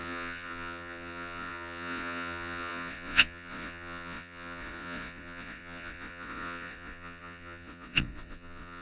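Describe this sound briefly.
Dirt bike engine running along a trail, its pitch rising and falling, with a few sharp clicks.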